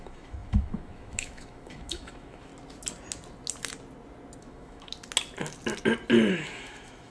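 Close-miked eating of a seafood boil: chewing and wet squishing of shellfish dripping with butter sauce, with many scattered sharp clicks and snaps from handling the food. A brief falling vocal sound comes about six seconds in.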